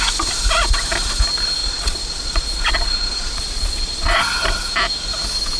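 Rustling leaves, scrapes and knocks as an off-road dirt bike goes over onto its side in roadside bushes, with the rider's short grunts or breaths. The loudest knock comes about half a second in and another cluster near the end, over a thin steady high-pitched tone.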